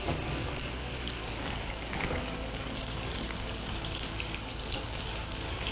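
Bean kebab patties sizzling steadily as they shallow-fry in a little oil in a nonstick frying pan.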